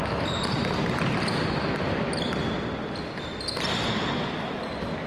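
Basketball play on a gym court: sneakers squeaking in many short, high chirps and the ball bouncing, over a steady din in the hall.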